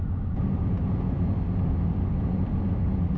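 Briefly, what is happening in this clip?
Electric train running at high speed, about 140 km/h, heard from inside the passenger car: a loud, steady rumble of wheels on rail, mostly low in pitch.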